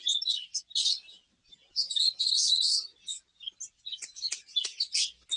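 Exhibition (English) budgerigars chirping and chattering in short high calls, with a longer run of chatter about one and a half seconds in and a flurry of quick chirps near the end.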